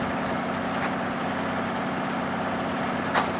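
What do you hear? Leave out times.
Engine driving a circular sawmill running steadily.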